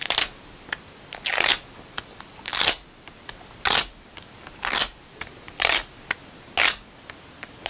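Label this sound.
dust sticker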